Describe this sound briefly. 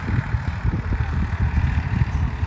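Wind buffeting the microphone: an uneven, gusting low rumble with a steady hiss above it.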